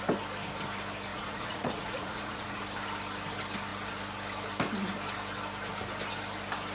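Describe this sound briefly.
Steady running and splashing water from the koi fry tank's pump and filter, under a low electrical hum.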